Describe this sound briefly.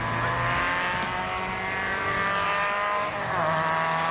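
Group N Vauxhall Astra GSi rally car's four-cylinder engine revving hard through the gears, its pitch climbing and dropping with each shift and swinging rapidly up and down through the corners.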